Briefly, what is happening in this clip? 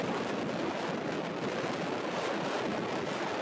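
Steady rush of wind over choppy lagoon water, with small waves lapping.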